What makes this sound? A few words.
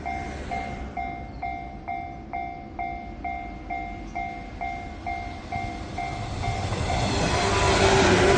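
level crossing bell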